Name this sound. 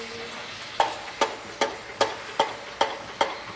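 hammer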